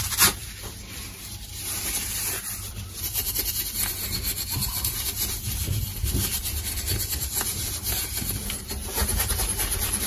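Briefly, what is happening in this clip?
Clarke pillar drill spinning a wire wheel brush.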